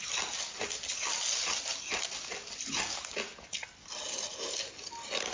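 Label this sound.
ice chewing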